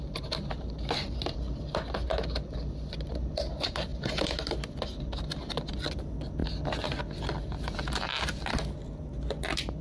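Breakfast food packaging being handled: irregular crinkles, clicks and scrapes, busiest around the middle and again near the end.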